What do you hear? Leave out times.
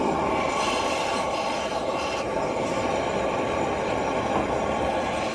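Handheld propane weed-burner torch burning with a steady rushing flame, played over the top of a wooden fence post to char it.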